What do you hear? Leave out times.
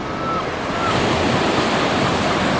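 Sea surf washing up onto a sandy beach.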